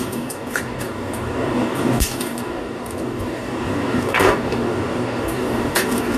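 A few sharp clicks and knocks from handling a small torch lighter and a tumbler on a countertop, the loudest a short clatter about four and a half seconds in, over a faint steady hum.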